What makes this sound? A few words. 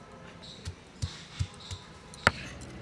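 grinding stone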